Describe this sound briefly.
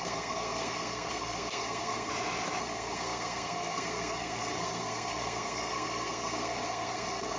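A plastic slotted skimmer knocking against the rim of a stainless steel Instant Pot inner pot, in three bursts of about half a dozen quick taps, with a few single light knocks between, while chicken cubes are scooped from the broth.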